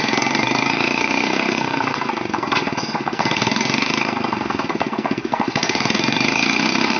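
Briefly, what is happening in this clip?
Honda Chaly's small single-cylinder four-stroke engine running on the stand with the rear wheel off.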